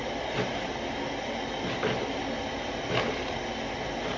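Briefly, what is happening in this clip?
Kitchen knife cutting oha leaves on a plastic tray: scattered sharp taps of the blade striking the tray, about ten of them and irregularly spaced, over a steady background rush.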